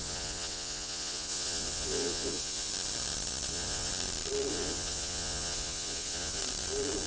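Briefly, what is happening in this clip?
MIG welding arc from a Blue Demon BLUEARC 140MSI 110 V inverter welder crackling and sizzling steadily as a full bead is run on a 3/16 in steel T-joint.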